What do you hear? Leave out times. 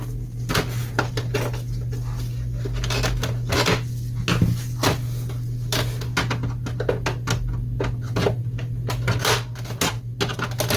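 Scattered plastic clicks, snaps and knocks from the housing panels of a Canon Pixma MP560 inkjet printer being handled and pried apart, at irregular intervals over a steady low hum.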